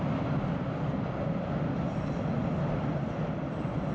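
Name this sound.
freight train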